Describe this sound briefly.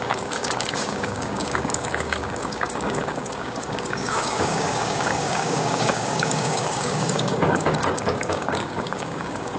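Starch-coated fish pieces deep-frying in a pot of oil: a steady crackling sizzle of many small pops.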